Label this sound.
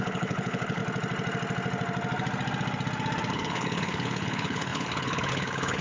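boat engine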